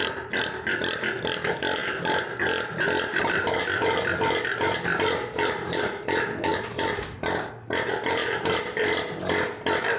Sound effects > Animals
Swine - Pig; Various Pig Grunts, Close Perspective, Take 2
An LG Stylus 2022 was used to record these pigs.
livestock, boar, swine, oink, grunt, barnyard, snort, pig, barn, farm